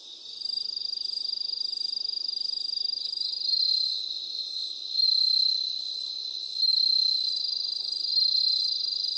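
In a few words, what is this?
cricket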